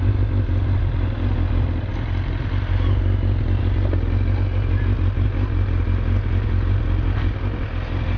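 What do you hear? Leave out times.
Motorcycle engine running steadily at low speed as the bike rolls slowly over gravel.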